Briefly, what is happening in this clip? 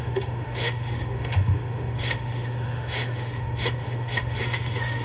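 Paper pages and a ring binder being handled: about a dozen short rustling, scratching strokes, over a steady low hum.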